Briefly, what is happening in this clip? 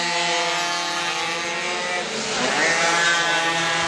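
Several pocket-bike (minimoto) racing engines, small two-strokes, revving high as the bikes race around the track. Their overlapping pitches keep rising and falling as the riders accelerate out of corners and ease off into them.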